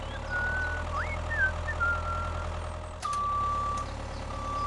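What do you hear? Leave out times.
Steady low drone of a heavy vehicle's engine running.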